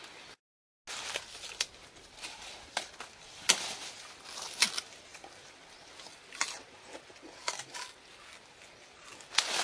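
Sugarcane being peeled and eaten raw: sharp snaps and tearing sounds as the hard rind is stripped off a few times, then crunching as the peeled cane is bitten near the end.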